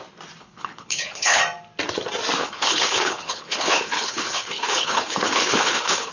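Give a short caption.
Cardboard FedEx Express envelope being torn open by hand: paperboard ripping and crinkling in fits and starts, with short pauses between pulls.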